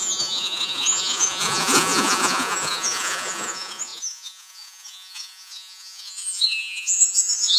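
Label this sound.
birds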